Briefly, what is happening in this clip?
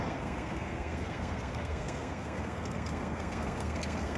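Steady city road-traffic noise, a continuous low rumble of passing cars.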